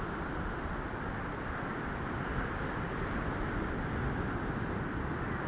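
Steady rushing noise of wind and sea on an open coastline, heaviest in the low end and without a clear rhythm or pitch.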